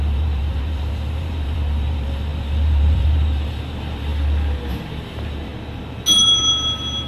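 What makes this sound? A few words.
elevator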